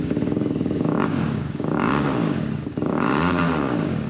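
TVS Apache RR310's single-cylinder engine running through an Akrapovic exhaust with the dB killer removed, idling and revved twice, the pitch rising and falling each time. Very loud.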